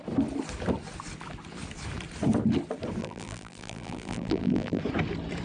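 Irregular knocks and creaks with water washing along the hull of a small outrigger boat, while a fish is reeled in on a rod.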